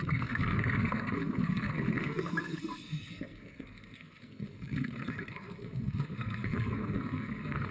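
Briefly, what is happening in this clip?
Scuba regulator breathing heard underwater.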